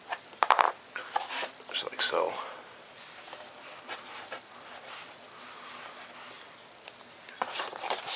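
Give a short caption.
Foam board rubbing, scraping and knocking as hands work a foam-board spreader piece into a tight slot in a model's tail.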